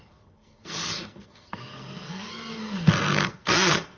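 Einhell TE-CD 18 Li-BL brushless cordless drill, set as a screwdriver at a low clutch setting, driving a wood screw into soft boards. Two short trigger bursts, then a longer run of motor whine that rises and falls in pitch, ending in two loud harsh bursts.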